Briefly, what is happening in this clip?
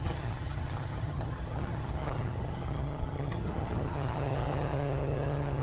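A vehicle running on the road, heard from on board.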